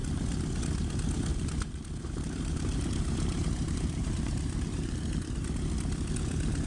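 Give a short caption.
Piston engines of a World War II twin-engine bomber running steadily at low power on the ground: a loud, even, low propeller drone.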